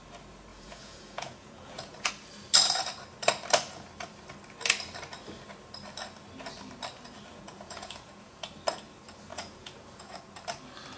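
Small scattered clicks and ticks of a screwdriver and metal fittings as the screws of a lever-handle rose are driven into the blind nuts of a stainless steel glass patch lock, with a few sharper clicks about two and a half to four and a half seconds in.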